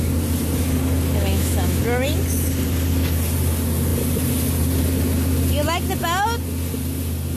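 Pontoon boat's four-stroke outboard motor running steadily under way, with the rush of wake and wind. Short rising voice-like calls cut in about one and a half seconds in and again about five and a half seconds in.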